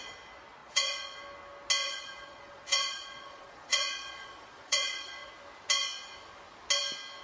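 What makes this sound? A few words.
crossing bell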